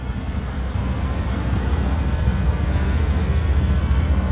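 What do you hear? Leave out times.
Diesel freight locomotives rolling past.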